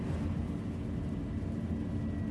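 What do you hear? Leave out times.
Scania K230UB bus's five-cylinder diesel engine and road noise heard from inside the passenger cabin as the bus drives along at a steady speed, with a faint high whine over the engine hum.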